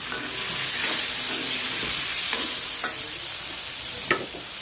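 Tomato-sauce fish stew sizzling steadily in an aluminium wok as pieces of fish are laid into it, with a couple of sharp knocks of the ladle against the pan about halfway and near the end.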